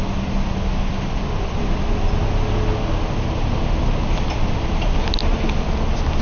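A city bus's engine running steadily while it drives, heard from inside the cabin with road noise, and a brief click about five seconds in.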